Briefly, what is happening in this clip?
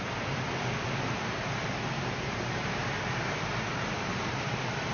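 AV-8B Harrier's Pegasus vectored-thrust turbofan running steadily as the jet hovers beside the ship for a vertical landing: an even, unbroken jet noise.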